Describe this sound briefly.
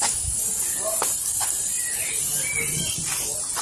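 Garden hose spray nozzle spraying water onto paving.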